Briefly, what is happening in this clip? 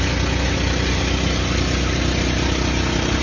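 Engine of a motorized outrigger boat running steadily under way, a constant low drone with a steady rushing hiss of water over it.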